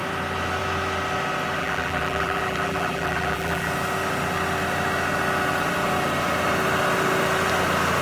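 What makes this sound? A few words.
forklift engine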